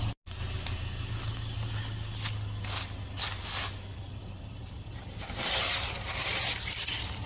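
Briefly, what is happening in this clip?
A vehicle engine idling steadily with a low hum.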